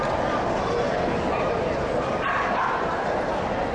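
A dog barking twice in quick succession, two short sharp barks a little past the middle, over a steady murmur of background voices.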